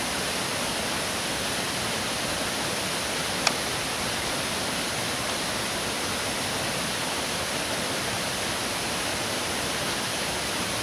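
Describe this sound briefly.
Steady rushing of water, an even hiss that does not change.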